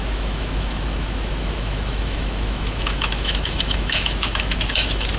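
Typing on a computer keyboard: two lone clicks, then a quick run of keystrokes from about three seconds in, with two strokes louder than the rest.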